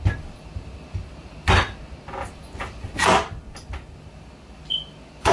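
Large kitchen knife chopping down onto a wooden cutting board: several sharp chops at irregular intervals, three of them loud, roughly one and a half to two seconds apart.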